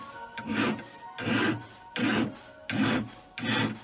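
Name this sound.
hand file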